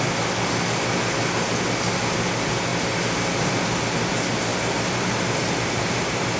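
Steady, even rushing noise of aquarium water movement and equipment running, with no change or sudden sounds.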